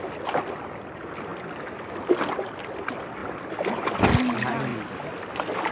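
Steady rush of a flowing river, with a few brief knocks and a short voice sound about four seconds in.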